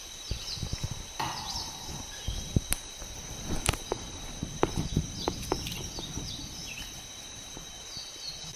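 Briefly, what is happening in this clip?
Steady high-pitched insect drone with scattered short bird chirps.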